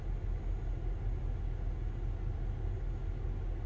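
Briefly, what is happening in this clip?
Kenworth semi-truck's diesel engine running at a raised idle during a parked DPF regeneration, a steady low rumble heard from inside the cab.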